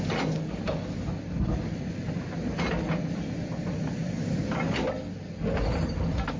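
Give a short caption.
Excavator's diesel engine working steadily under hydraulic load while the steel bucket digs into rocky soil.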